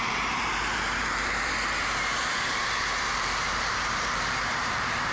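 Steady street traffic noise: an even hiss with no distinct passes, horns or bird calls.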